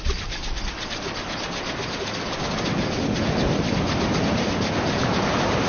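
Ocean surf washing in, swelling from about two and a half seconds in and easing near the end, over a rapid, steady mechanical clicking.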